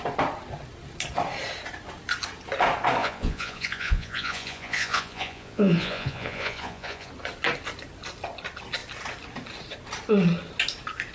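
Close-up eating sounds of someone chewing spicy instant noodles and a pickled yellow pepper: repeated wet smacks and clicks of the mouth. There are two low thumps about three seconds in and two short falling hums from the eater, about halfway through and near the end.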